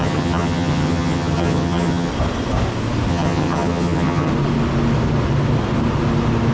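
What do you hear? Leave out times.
Sunrise Express sleeper train (285 series electric multiple unit), running out of service, moving along the platform. A rumble with a run of clicks from the wheels crossing rail joints, over a steady motor hum.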